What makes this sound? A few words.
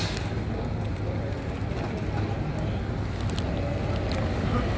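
bus engine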